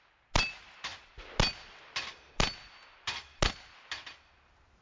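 Ruger Single-Six single-action .22 revolver firing four shots, about a second apart. Steel knock-down plates ring as they are hit, and a fainter crack follows about half a second after each shot.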